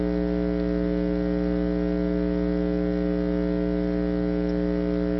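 Steady electrical mains hum, a low buzz made of several even tones, with no other sound.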